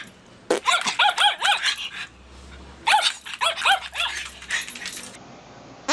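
Small dog yipping in two quick runs of short, high yelps, one about half a second in and another a little after two and a half seconds in.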